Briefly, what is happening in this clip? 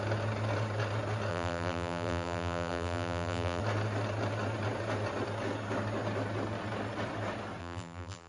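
Metal lathe turning an iron sleeve: the motor's steady hum under the loud noise of the tool cutting.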